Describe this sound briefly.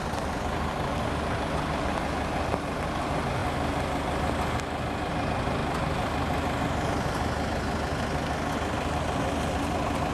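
Stopped traffic idling: a steady low engine hum from a queue of waiting vehicles, among them a minibus close by, over an even wash of road noise.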